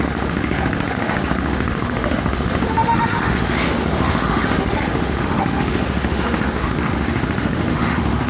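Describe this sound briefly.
Single-engine river trawler's engine running at a rapid, even chugging beat as the boat is under way.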